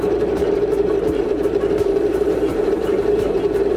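A three-spindle string-wound polypropylene filter cartridge winding machine running steadily under production, with a constant hum and a faint regular ticking over it. A cartridge is building up on the winding shaft toward the diameter sensor.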